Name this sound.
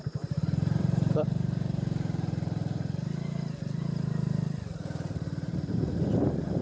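motorcycle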